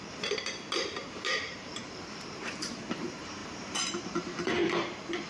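Aluminium cake tin and glass serving plate knocking and clinking together in a series of separate sharp knocks as the tin is turned upside down onto the plate to unmould a steamed pudding, with a louder cluster of knocks near the end.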